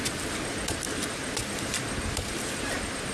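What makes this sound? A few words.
knife chopping wood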